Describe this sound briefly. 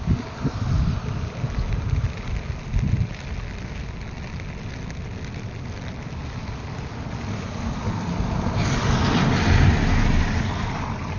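Steady rain hiss over a wet street.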